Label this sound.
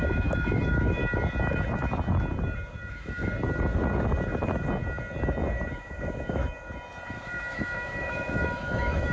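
crossing bell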